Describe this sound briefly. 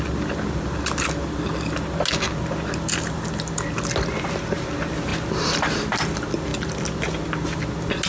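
A person chewing and biting lemon and lime wedges, rind and all, close to the microphone.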